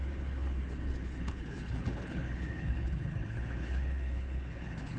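Off-road vehicle engine running as it crawls along a muddy trail, heard from inside the cab: a steady low rumble with road and body noise, and a single sharp knock about a second in.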